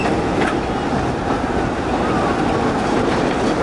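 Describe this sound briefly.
Two diesel-electric locomotives, a Class 47 and a Class 45 'Peak', working under power side by side, their engine noise mixed with the steady rumble of the carriage wheels on the rails, heard from a carriage window.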